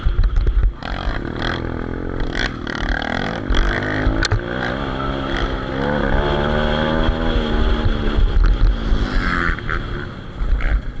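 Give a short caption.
Pit bike's single-cylinder engine racing hard, revving up and falling back again and again as the rider accelerates, shifts and rolls off, with occasional knocks from the bike.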